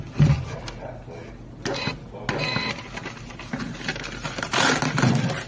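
Thermal receipt paper being handled at the slot of a mini thermal printer, with light clicks and rustles, then torn off against the tear edge in one loud rip about four and a half seconds in.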